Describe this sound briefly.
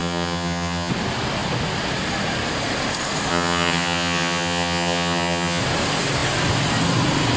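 Street traffic noise.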